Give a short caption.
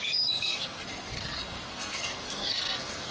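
A flock of gulls calling as they are fed: many short, overlapping squawks and cries, one after another throughout.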